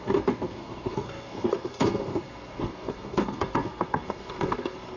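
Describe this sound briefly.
Laser-cut metal plates and washers clicking and clinking against each other and the bolts as a plate is slid down onto the stack; irregular sharp taps.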